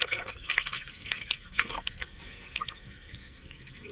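Water splashing and dripping as a wet hand net is lifted and worked in shallow water: a quick run of small splashes and drips in the first two seconds or so, then quieter.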